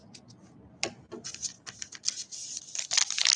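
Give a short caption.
Silver foil wrapper of a basketball trading card pack being torn open and crinkled by hand. A few faint handling clicks come first.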